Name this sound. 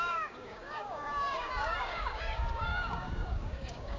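shouting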